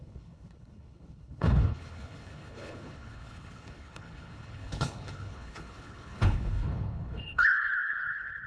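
A car door or boot lid is shut with a heavy thud twice, a few seconds apart, with a lighter click between. Then a car's alarm gives a single beep that fades out, as the car is locked with its remote.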